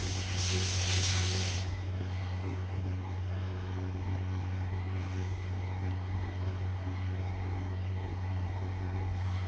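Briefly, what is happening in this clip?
Stationary steam-hauled passenger train with a steady low hum underneath.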